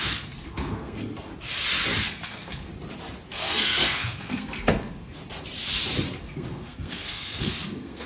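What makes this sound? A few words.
broom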